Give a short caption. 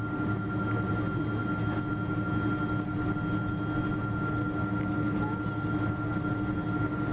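Airliner engines and airflow heard inside the cabin while the jet taxis: a steady, loud hum with a constant high whine running over it.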